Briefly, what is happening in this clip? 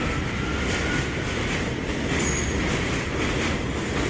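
New York City subway trains on an elevated line: a steady rumble and the clatter of wheels over rail joints.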